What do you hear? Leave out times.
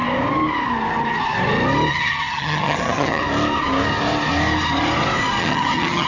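Car doing drifts and donuts: the engine revs rise and fall quickly while the tires squeal.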